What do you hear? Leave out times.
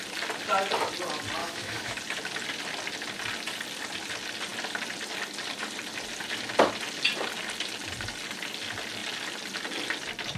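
Battered red pepper strips and mushrooms deep-frying in a pot of hot oil: steady sizzling and crackling of the bubbling oil.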